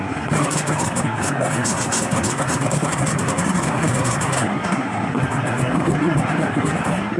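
Rubber brayer rolling through tacky teal printing ink on an inking slab and across a carved woodcut block, a steady noisy rolling sound with a few light clicks.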